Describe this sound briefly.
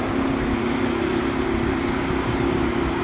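Steady road traffic noise with a constant low engine hum underneath.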